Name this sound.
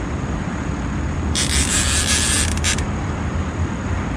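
fishing reel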